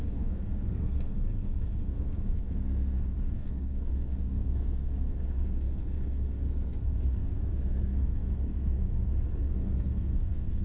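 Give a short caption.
A Fiat Ducato camper van on the move: a steady engine-and-road drone.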